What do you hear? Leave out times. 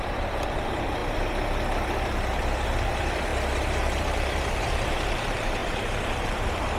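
Road traffic on a busy city street: vehicles passing steadily.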